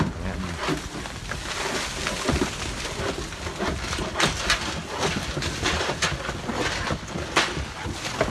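Shingle tear-off on a roof: irregular scrapes and sharp knocks of the roofers' tools and loose shingles over a steady hiss, the knocks coming more often in the second half.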